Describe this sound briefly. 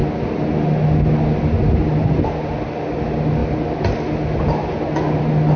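Steady machine hum, one unchanging pitch with overtones.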